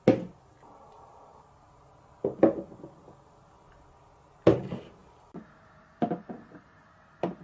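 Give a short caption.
Wooden toy blocks knocking together and on a table as they are picked up, set down and stacked: a series of separate sharp wooden clacks with quiet between them.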